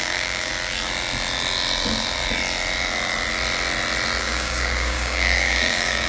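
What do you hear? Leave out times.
Electric dog grooming clippers running continuously as the blade works through matted, wet coat, a steady high-pitched buzz whose pitch wavers slightly.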